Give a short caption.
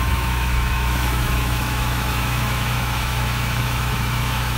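Steady low machine hum with a constant hiss over it.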